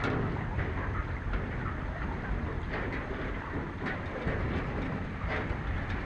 Most Sobieszewski, Gdańsk, Poland - Sobieszewo most hydrofon
Nagranie hydrofonowe mostu pontonowego.
5 August 2018, ~13:00